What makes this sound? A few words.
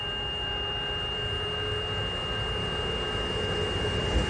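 freight train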